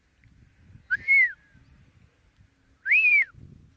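A person whistling a recall call to a horse: two short single-note whistles about two seconds apart, each rising and then falling in pitch.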